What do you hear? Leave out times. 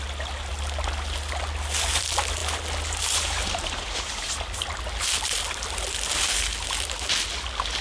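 A forest stream trickling.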